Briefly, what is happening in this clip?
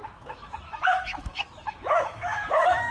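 Yellow-vented bulbuls calling.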